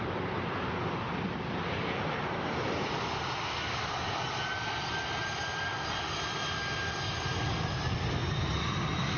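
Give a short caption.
Jet engines of a taxiing Boeing 747-400 airliner running with a steady rush.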